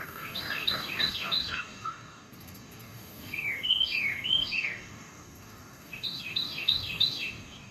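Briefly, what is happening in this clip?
Birds singing.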